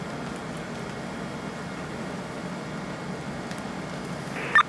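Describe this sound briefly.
Steady rumble and hiss of a working structure fire: a fire engine running nearby, mixed with a hose stream spraying water and the building burning.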